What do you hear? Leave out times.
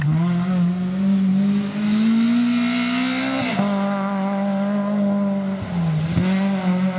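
Rally car engines revving hard at speed, the pitch climbing and dropping again and again through gear changes, with tyres squealing in the corners.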